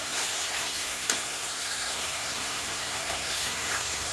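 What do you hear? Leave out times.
Onion-and-spice masala with freshly added ground tomato paste sizzling in hot oil in a kadhai, stirred with a spatula that scrapes the pan and taps it a few times.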